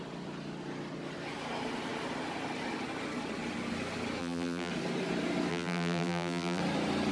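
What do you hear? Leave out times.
Automatic car wash wheel brushes spinning against the tires, a steady motor drone that sounds like a lawnmower, over water spraying on the body, heard from inside the car.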